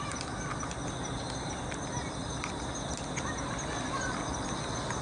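Steady high-pitched chirring of crickets or other autumn insects, with a few sharp clicks over it.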